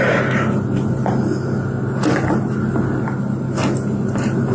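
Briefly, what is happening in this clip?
Steady low hum of a quiet room with scattered soft clicks and taps from a person's hands and mouth while signing.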